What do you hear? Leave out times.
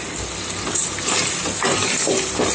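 A spatula stirring and scraping a shallot, tomato and dried-chilli masala that is sautéing and sizzling in oil in an aluminium pot, with scattered scrapes and taps of the spatula against the pot.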